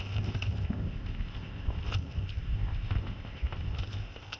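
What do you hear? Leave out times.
Mountain bike rolling down a loose gravel and dirt track.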